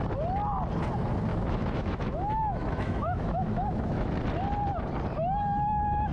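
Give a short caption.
Roller coaster ride heard from the front of an RMC hybrid coaster train: steady wind rush on the microphone over the rumble of the train on the track. Riders yell and whoop over and over in short rising-and-falling cries.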